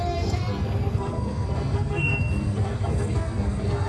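Quad bike (ATV) engines running at low speed, with people's voices over them. A short high tone sounds about two seconds in.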